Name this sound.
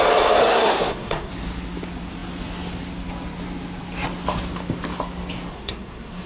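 hair dryer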